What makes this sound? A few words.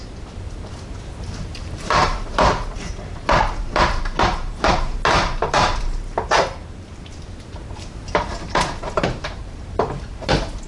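knife cutting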